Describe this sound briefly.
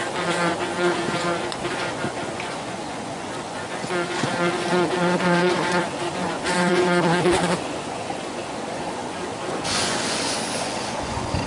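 Yellowjacket wasps buzzing in flight close by.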